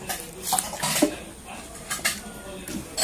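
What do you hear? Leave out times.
Fingers scraping and wiping the last of the food off a metal plate: a run of short, irregular scrapes.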